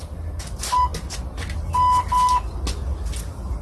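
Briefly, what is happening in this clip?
Workout timer's round signal.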